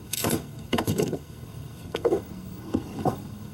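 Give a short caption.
Pliers being picked up and worked against a plastic model passenger car body.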